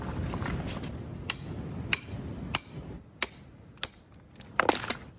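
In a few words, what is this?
hammer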